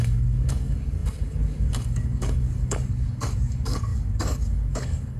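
Metal blade of a long-handled hoe chopping and scraping through dry, sandy soil between seedlings, a sharp click about twice a second, over a steady low rumble.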